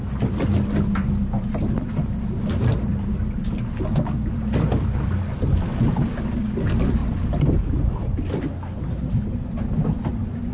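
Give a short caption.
Fishing boat's motor idling with a steady low hum under a wash of wind and sea noise, with scattered short knocks throughout.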